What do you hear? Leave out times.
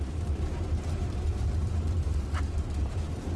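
Steady road noise inside the cabin of a Jaguar I-Pace electric SUV driving on a wet road: a deep low rumble with tyre hiss over it.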